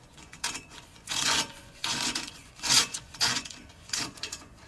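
Electrical cable leads being pulled back through a tube, rubbing and scraping against it in a run of short pulls, the loudest about three seconds in.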